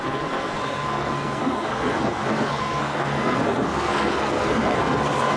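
Small boat's outboard motor running steadily under wind and sea noise.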